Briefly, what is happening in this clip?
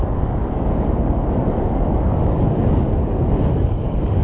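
Airflow of paragliding flight rushing over an onboard camera's microphone.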